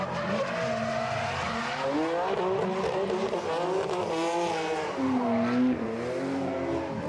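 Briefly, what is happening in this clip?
Drift cars' engines revving hard, their pitch rising and falling again and again, with tyres squealing and skidding as the cars slide sideways.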